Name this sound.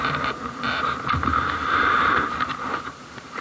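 snow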